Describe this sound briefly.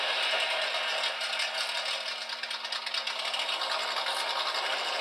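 Simulated V8 engine sound from the PRC QX-4 1/18 crawler's built-in sound unit, played through its small speaker.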